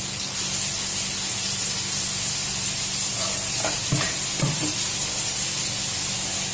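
Onions frying in oil in a pan on a gas stove: a steady hissing sizzle. Two sharp knocks come about halfway through, half a second apart.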